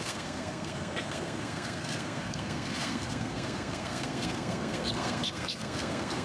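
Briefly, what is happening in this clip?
Long-tailed macaques scuffling and shifting in dry leaves.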